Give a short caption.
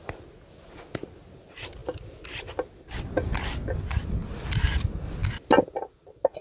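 A carrot being peeled: a run of short scraping strokes.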